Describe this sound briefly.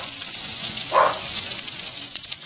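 Chicken pieces sizzling on a V-channel Argentine grill grate over a live fire, a steady high hiss. Short barks break in repeatedly, in twos and threes.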